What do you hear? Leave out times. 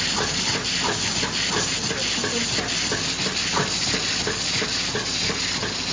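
Milking machine on a goat: a steady hiss with fine crackling as air and milk are drawn under vacuum through the teat cup and milk tube.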